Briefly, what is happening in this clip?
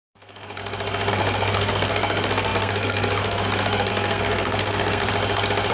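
Vintage film projector running.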